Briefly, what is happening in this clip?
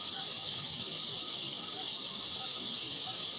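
A steady, high-pitched hiss.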